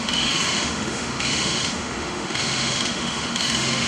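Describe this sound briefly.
Hyundai Robex 210LC excavator's diesel engine running under hydraulic load as it digs and loads rock.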